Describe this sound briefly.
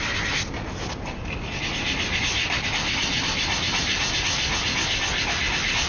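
Sandpaper rubbed back and forth on a cast resin figure part, sanding down a mold line.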